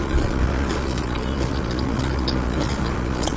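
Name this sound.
food crunch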